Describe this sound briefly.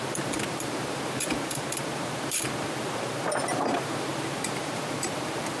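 Socket wrench with a long extension being fitted and worked on the pump's housing bolts: scattered sharp metallic clicks and clinks.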